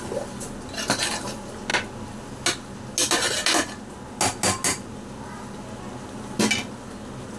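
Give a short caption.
A metal spoon stirring thick curry masala in a pressure cooker, scraping and clinking irregularly against the pot.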